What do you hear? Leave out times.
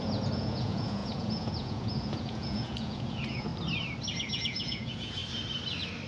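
Small birds chirping over a steady noisy background, with a few sharp knocks.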